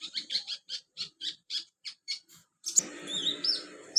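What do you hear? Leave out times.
Caged sunbird (konin, 'kolibri ninja') singing: fast runs of thin, high-pitched chirps and trills.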